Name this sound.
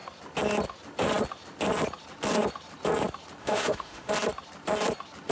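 paper cup machine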